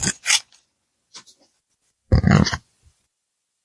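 Foil booster-pack wrapper crinkling briefly as the cards are slid out, then silence, broken about two and a half seconds in by one short, soft rustle or grunt.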